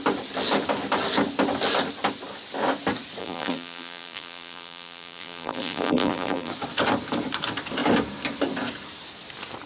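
Scattered metallic clicks and clinks from a 1998 Toyota Tacoma's door handle and latch hardware being worked by hand inside the door. There is a quieter stretch in the middle and a sharp clack, the loudest, about five and a half seconds in.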